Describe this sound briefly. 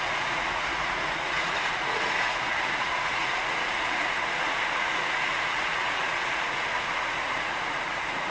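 Model train running on layout track.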